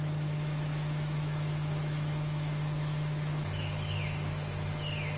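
Rainforest ambience: a steady high-pitched insect drone over a constant low hum. The drone stops about two-thirds of the way through, and short descending whistled calls begin, about one a second.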